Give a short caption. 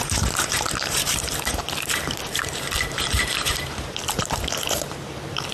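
A dog eating soft food (ground meat and tofu) from a stainless steel divided tray: continuous wet chewing and mouth smacking close to the microphone.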